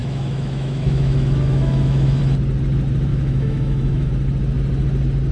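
Robinson R44 helicopter in steady cruise, its piston engine and rotors making a deep, constant hum with overtones, heard inside the cabin. It gets a little louder about a second in.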